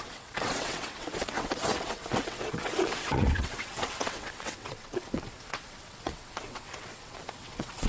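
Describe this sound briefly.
Camping gear being handled and loaded into an SUV's cargo area: fabric bags and foam sleeping mats rustling, with scattered clicks and knocks.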